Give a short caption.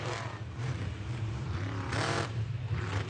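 Monster truck engine revving hard again and again, rising and falling in pitch, with many sharp cracks along the way.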